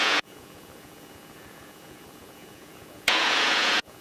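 Piper Cherokee cockpit engine and wind noise heard through the headset intercom. A loud rush cuts off abruptly just after the start and falls to a low steady drone, then switches back on sharply for under a second near the end, as a headset microphone's gate opens and closes.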